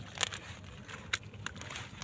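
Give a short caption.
Scattered light clicks and rustles of a fishing net being handled on gravel as fish are picked out of the mesh by hand.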